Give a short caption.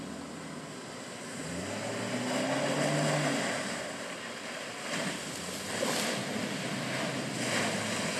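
Land Rover Defender wading through muddy water: a steady rush and slosh of water pushed aside by the vehicle, with the engine note rising and falling underneath.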